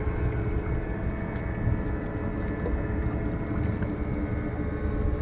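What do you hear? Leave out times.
Wind buffeting the microphone and sea waves washing against the boulders of a rock breakwater.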